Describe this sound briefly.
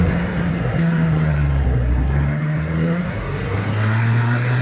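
Turbocharged four-cylinder engine of a 1997 Ford F-150 pickup, heard from inside the cab while driving.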